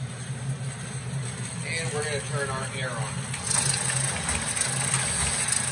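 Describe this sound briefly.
Rollem air-vacuum-fed perforating and numbering machine switched on and running, with its vacuum pump and rollers giving a steady hum.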